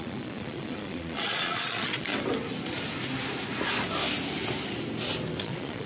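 Handling noise from a TV power-supply circuit board: a short rustle about one and a half seconds in as it is turned over and laid down on paper, then a couple of light clicks as multimeter probe tips touch it.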